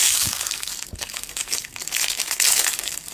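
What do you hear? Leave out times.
Foil wrapper of a Panini Prizm football card pack crinkling in irregular bursts as it is handled.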